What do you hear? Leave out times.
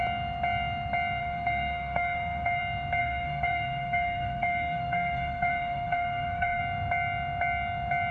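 Japanese level-crossing warning bell ringing.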